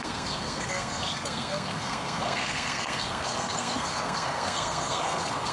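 A horse cantering on a sand arena surface, its hoofbeats soft and muffled, under faint background voices. A single sharp knock comes about two and a half seconds in.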